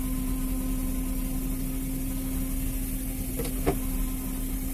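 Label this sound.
boat engine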